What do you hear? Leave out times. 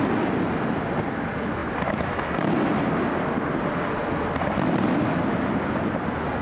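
Aerial fireworks shells bursting one after another, booms and crackles overlapping with no pause.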